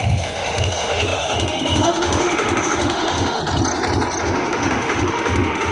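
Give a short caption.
Soybean threshing machine running steadily.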